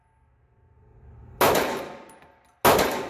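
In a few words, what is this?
pistol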